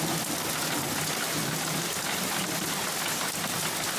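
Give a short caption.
Heavy thunderstorm rain falling steadily, with many close drops ticking.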